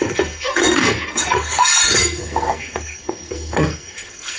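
Aluminium pressure cooker lid being fitted and closed on the pot: a string of metal clinks and knocks, with a short scraping rasp about one and a half seconds in as the lid is seated.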